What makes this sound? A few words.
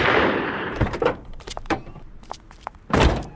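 gunshot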